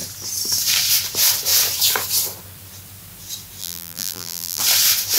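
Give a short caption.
Pressed blocks of pure baking soda crushed and squeezed between bare fingers.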